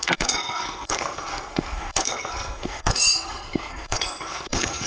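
Six pistol shots at an even pace of roughly one a second, with steel plate targets ringing briefly with a high clang as they are hit, the longest ring after the fourth shot.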